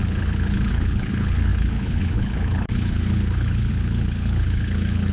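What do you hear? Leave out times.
An engine running steadily with a deep, even drone.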